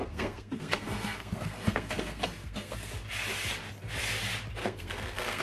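Cardboard flaps of a large shipping box rubbing and scraping as they are pushed open and slid aside, with a few light knocks. There are two longer scrapes about three and four seconds in.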